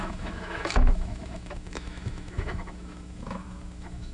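Handling noise on a tabletop: one heavy thump about half a second in, then a few light taps and rustles over a faint steady hum.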